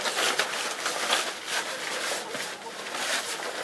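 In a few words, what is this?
clothing rustle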